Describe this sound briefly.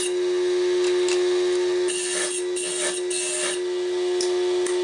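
Small lapidary diamond trim saw running with a steady motor whine while its blade cuts a block of very hard rhyolite, a high grinding hiss over the whine.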